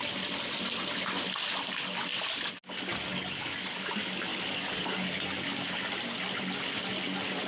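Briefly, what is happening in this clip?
Steady running water, a continuous rushing hiss under a low steady hum.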